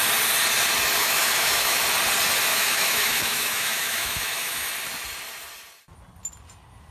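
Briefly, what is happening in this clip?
Cutting torch hissing steadily as it pierces a bolt hole through the steel floor of a tractor loader bucket, throwing sparks.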